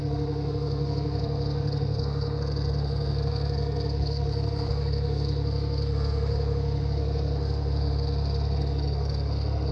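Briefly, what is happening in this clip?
Outdoor evening ambience.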